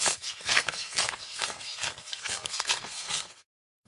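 Paper banknotes flicked one by one as they are counted by hand: a quick run of crisp clicks, about six a second, that stops about three and a half seconds in.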